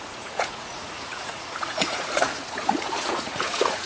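A dog wading through shallow water, with irregular splashes and sloshes that come thicker from about one and a half seconds in.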